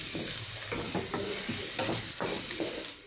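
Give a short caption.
Diced pork belly with shrimp paste sizzling in a nonstick wok while a wooden spatula stirs it, with frequent scrapes and clicks of the spatula against the pan.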